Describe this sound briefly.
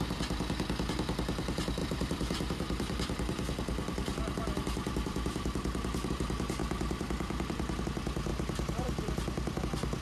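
A small-engine tamping rammer (jumping-jack compactor) running at full throttle, pounding gravel backfill in rapid, even blows.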